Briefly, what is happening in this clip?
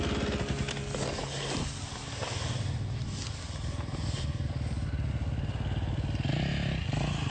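Enduro dirt bike engines running and revving, the pitch rising and falling a few times.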